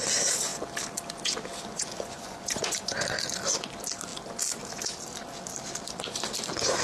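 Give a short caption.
Close-miked eating of spicy sea snails: wet biting and chewing with many small clicks and crunches.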